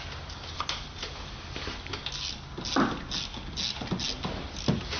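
Scattered light metallic clicks and clinks of hand tools and parts being handled, with one louder clink about three seconds in.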